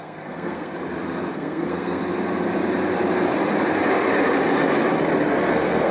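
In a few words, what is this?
go-kart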